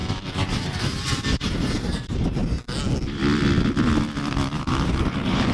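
Dirt bike engine running hard over a rough rumbling noise. Its pitch rises and falls as it revs from about halfway through, with a brief drop in loudness just before.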